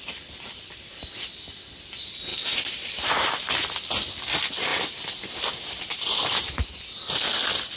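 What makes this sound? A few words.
footsteps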